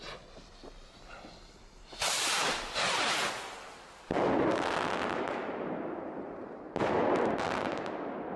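Weco Fire Fantasy Big Burst rockets bursting in the air: a loud burst about one and a half seconds in, a sharper bang two seconds later and another near the end, each trailing off in a long fading echo.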